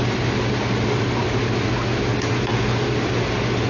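Steady low hum with a fan-like hiss, and a few light clicks just past halfway as a metal spatula knocks against a glass measuring cup of hot liquid soft plastic while the colour is stirred in.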